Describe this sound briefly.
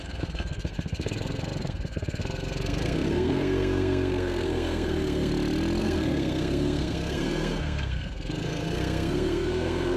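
Mini monster truck's 454 cc Arctic Cat Bearcat engine running under way, climbing in pitch several times as it speeds up and dropping back briefly between climbs.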